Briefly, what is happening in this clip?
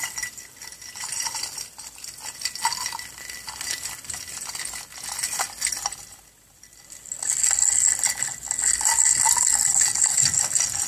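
Close-miked wiping and scrubbing: a few separate taps and clicks.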